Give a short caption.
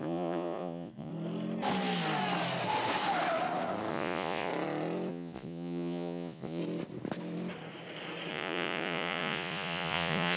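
Subaru Impreza rally car's turbocharged flat-four engine driven hard, its revs climbing and dropping again and again through gear changes, with sharp cracks in between.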